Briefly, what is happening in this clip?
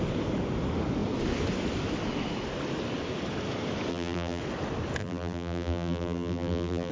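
Surf breaking and washing over the sandy shallows, steady throughout, with wind buffeting the microphone.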